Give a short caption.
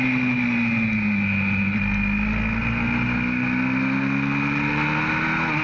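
YCF 125cc four-stroke single-cylinder pit bike engine heard from on board at full racing pace: the pitch climbs under acceleration, drops sharply at each upshift, and falls away in longer glides when slowing for the corners.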